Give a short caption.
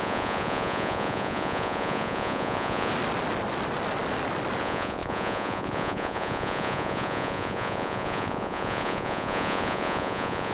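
Steady, loud wind rushing over a moving microphone at speed down a mountain road, with no engine tone heard through it.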